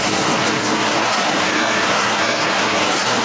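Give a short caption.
Sawmill machinery running: a loud, steady industrial din from the chain transfer deck and mill equipment moving boards, with no distinct strokes or cuts standing out.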